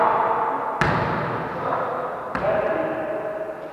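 Two sharp smacks of a volleyball being hit, about a second and a half apart, each ringing on in the echo of a large gym hall, with players' voices calling out.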